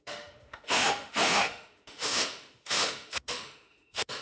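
Cordless drill-driver running in short bursts, about seven pulses, driving screws down through a laminated wood board into a metal frame.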